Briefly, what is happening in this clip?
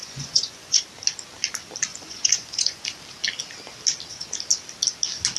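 Mini pig eating purée from a bowl.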